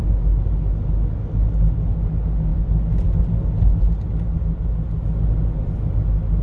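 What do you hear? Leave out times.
Steady low rumble of road and tyre noise inside the cabin of a 2012 Toyota Prius V driving along a street.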